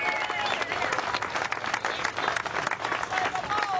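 A large crowd applauding: many hands clapping fast and densely, with voices calling out over it at the start and near the end.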